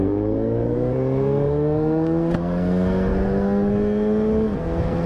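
Sportbike engine pulling under steady acceleration, its pitch rising smoothly for several seconds, then dipping slightly about five seconds in and holding steady at cruising speed, with wind rush over the microphone.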